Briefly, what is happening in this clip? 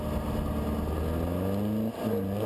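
Dune buggy engine heard from on board, revving up and down over and over as it drives across sand dunes, its pitch rising and falling with the throttle.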